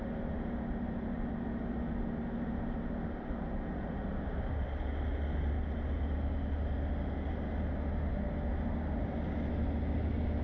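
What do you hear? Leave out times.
Heavy trucks' engines running loudly as they pass, the low engine note shifting in pitch several times along the way.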